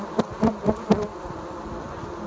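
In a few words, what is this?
honeybees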